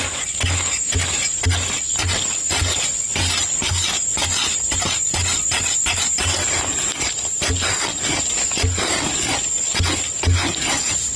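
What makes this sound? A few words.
digging tool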